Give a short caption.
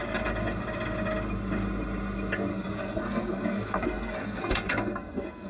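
Off-road vehicle's engine running at low speed as it crawls over a rocky dirt trail.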